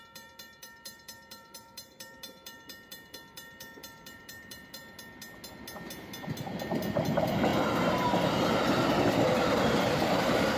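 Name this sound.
crossing bell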